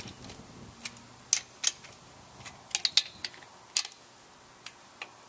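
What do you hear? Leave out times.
Socket wrench turning truck lug nuts to snug them: scattered sharp metallic clicks and clinks of the ratchet and socket on the nuts, coming irregularly.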